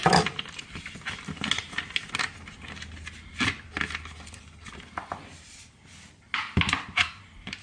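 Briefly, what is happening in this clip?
Packaged salmon fillet being cut open with a kitchen knife: the cardboard sleeve and plastic film tear and crinkle in irregular short rustles and clicks.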